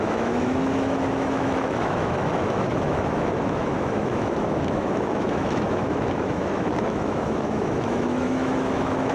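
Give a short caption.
Snowmobile riding fast over snow: the engine runs under a heavy rush of wind on the microphone, its note rising and falling as the throttle is worked.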